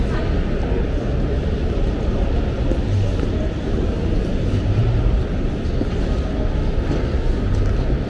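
Airport terminal hall ambience: a steady low rumble with indistinct voices in the background.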